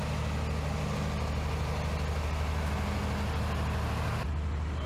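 Street ambience dominated by a steady, low engine drone from a running motor vehicle, with a hiss of street noise above it that drops away abruptly about four seconds in.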